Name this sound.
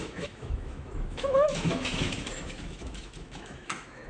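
dog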